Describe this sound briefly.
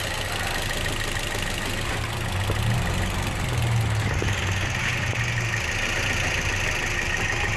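A car engine idling with a steady low hum, with a few faint clicks.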